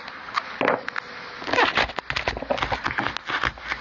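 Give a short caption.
Handling noise from a 360 camera: fingers rubbing, tapping and gripping right at the camera body, giving irregular crackles, clicks and rustles.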